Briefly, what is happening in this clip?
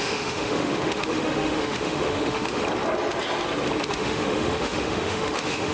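Horizontal eye-through coil wrapping machine running, its wrapping ring spinning through the coil's eye as it winds film around the coil: a steady mechanical rumble and clatter.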